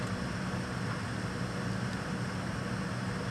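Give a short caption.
Cabin noise of a McDonnell Douglas MD-88 in its initial climb just after takeoff: the steady drone of its rear-mounted Pratt & Whitney JT8D turbofans and rushing air, with a low hum.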